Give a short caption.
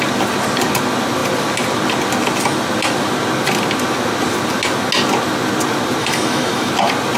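Irregular small metal clicks and clinks from a screwdriver and a toilet-seat hinge bolt and nut being worked loose by hand, over a steady background noise.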